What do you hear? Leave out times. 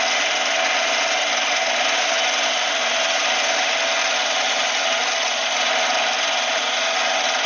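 Mini lathe running while a boring bar cuts dry into an aluminum workpiece, throwing chips: a steady, even machining sound that does not let up.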